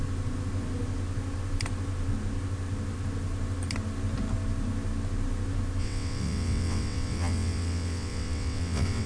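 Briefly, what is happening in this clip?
Scattered single clicks of a computer mouse and keyboard, about a dozen at irregular intervals, over a steady low hum.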